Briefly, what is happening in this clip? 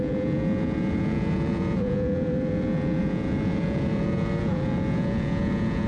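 Onboard sound of a Yamaha superbike's inline-four engine at race pace.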